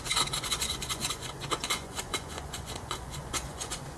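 A small metal pick scraping deposits off the chrome piston of a GPZ500's front brake caliper, in light, irregular scratches and clicks.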